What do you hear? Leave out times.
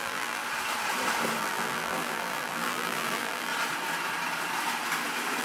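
Battery-powered Distler H0 toy train (TEE Trans Europa Express set) running around toy track: its small electric motor whirring steadily, with the wheels rattling over the rails.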